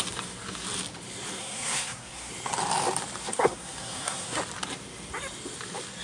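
Two-week-old toy poodle puppies giving a few short squeaks and whimpers, most of them around the middle, while they are handled, over soft rustling of fur against the mat.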